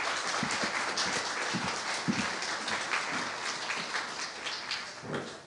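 Audience applauding: a crowd of scattered hand claps that tails off near the end.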